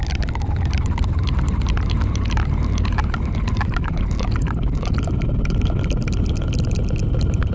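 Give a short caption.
Close-miked ASMR trigger sounds worked right on the microphone: a dense, loud low rumble with fast crackling clicks throughout.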